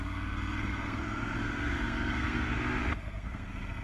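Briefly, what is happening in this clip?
Ducati 916's 90-degree V-twin engine pulling away and accelerating.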